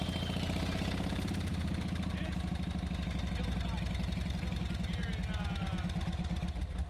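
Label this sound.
motorcycle engine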